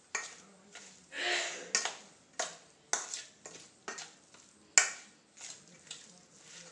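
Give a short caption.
A spoon stirring marinated chicken pieces in a stainless steel bowl.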